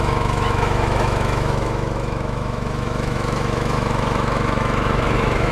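Small petrol engine running steadily with an even, unchanging note.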